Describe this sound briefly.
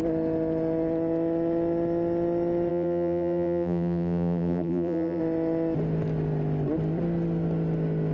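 Yamaha MT-09's three-cylinder engine through a Yoshimura R55 slip-on exhaust, heard while riding at part throttle. The engine note holds or creeps upward.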